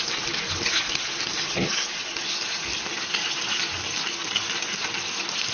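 Pork belly pieces sizzling in a pan with their sweet marinade glaze: a steady hiss with scattered small crackles.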